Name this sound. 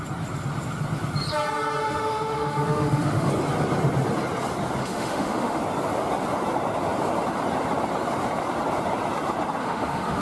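train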